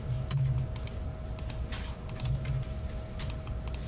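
Typing on a computer keyboard: irregular key clicks, with a couple of dull low knocks, the loudest about half a second in, over a faint steady hum.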